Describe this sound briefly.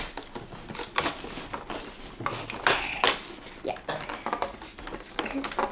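Fingers tapping, scratching and pressing at a cardboard advent calendar box and tearing open one of its doors: a busy run of short dry clicks, taps and rips.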